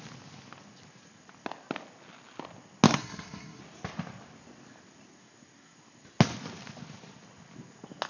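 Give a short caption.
Aerial firework shells bursting.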